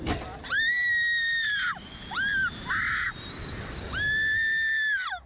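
Riders on a slingshot reverse-bungee ride screaming in long, high-pitched held screams as the capsule is launched. There are two long screams, one about half a second in and one near the end, with a short one between, and a sharp click shortly before the first.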